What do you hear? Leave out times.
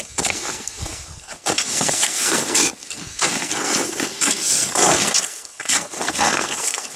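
Climbers' boots crunching on snow, mixed with heavy rubbing and buffeting noise on the microphone that comes and goes irregularly.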